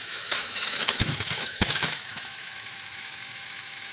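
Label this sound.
toy train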